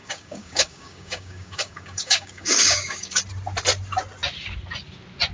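Calf suckling milk from a goat's udder: short wet sucking smacks, about two a second, with one louder, longer noisy burst just before the middle.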